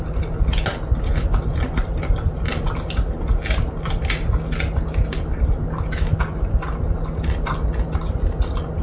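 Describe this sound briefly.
Jindo-mix dog chewing a hard treat: irregular crisp crunches and chomps, now in quick clusters, now spaced out, with no break.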